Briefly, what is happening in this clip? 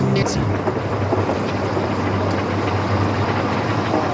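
Small fishing boat's engine running steadily at sea, a constant low hum under a wash of water and wind noise.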